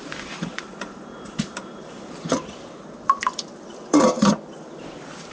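Light scattered clicks and taps, then two sharp clinks about four seconds in as the glass lid of a stainless steel pot of water heating on a small electric hot plate is handled and lifted.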